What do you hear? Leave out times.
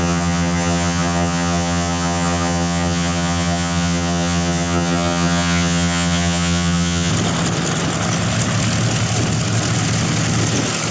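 Boeing B-29 Superfortress taxiing, its Wright R-3350 radial piston engines running at low power with propellers turning: a loud, steady engine and propeller drone.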